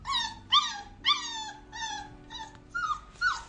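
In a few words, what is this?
puppies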